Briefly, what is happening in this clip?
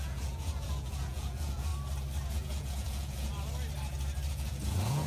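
Sports car engine idling, blipped up in about four quick revs that rise and fall back, with crowd chatter around it.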